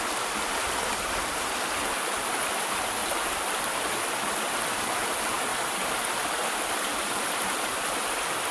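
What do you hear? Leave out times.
Waterfall's water rushing steadily in an even, unbroken hiss.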